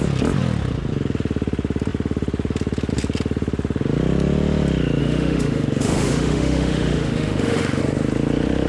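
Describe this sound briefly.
Enduro dirt bike engines running and revving up and down as the bikes ride a muddy forest trail.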